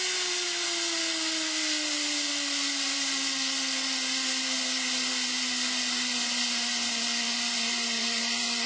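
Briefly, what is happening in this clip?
RAD 50 air-driven torque wrench running on a large nut. Its air motor hisses, with a whine that falls steadily in pitch as the tool slows.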